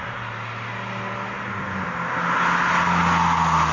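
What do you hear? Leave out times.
Cars driving past on a country road, engine and tyre noise swelling and fading several times as each goes by.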